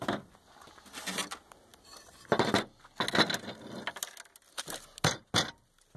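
Shattered porcelain floor tile pieces and a thick HDPE slab being handled on a plastic folding table: a string of separate clinks, scrapes and knocks.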